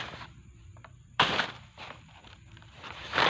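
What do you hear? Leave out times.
Stiff paper rustling and crackling in bursts.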